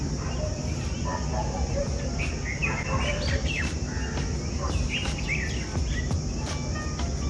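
Outdoor birdsong: several birds chirping and calling in short, scattered notes, over a steady low rumble and a constant high hiss.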